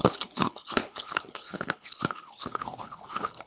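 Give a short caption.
Close-miked biting and crunching of brittle, chalky white pieces, with many sharp crisp cracks.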